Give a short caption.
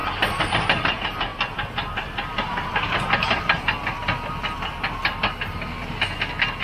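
Caterpillar D6T XL crawler dozer's diesel engine running under load as it pushes through brush, with a rapid clatter of clicks and clanks from its steel tracks over a steady low rumble.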